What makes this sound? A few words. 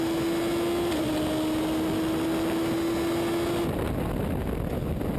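race car engine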